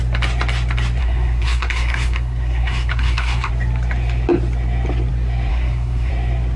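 Trigger spray bottle spritzing liquid onto hair in a run of quick hisses, then a few more a moment later. About four and a half seconds in comes a single sharp knock, the loudest sound.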